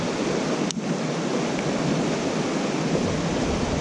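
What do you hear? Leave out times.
Steady, loud rushing white noise, the kind that runs on all night at the campsite.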